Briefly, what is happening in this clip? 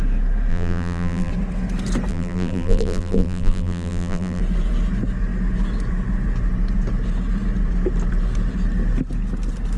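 A small boat's engine running steadily with a low hum, with a few light clicks of gear being handled.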